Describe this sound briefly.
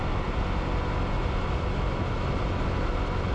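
Motorcycle engine running steadily while riding, under a constant low rumble of wind and road noise.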